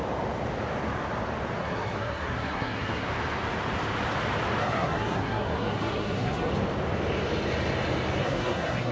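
Union Pacific diesel locomotive approaching at the head of a freight train, its engine a low steady hum that grows louder from about five and a half seconds in, over a continuous rushing noise.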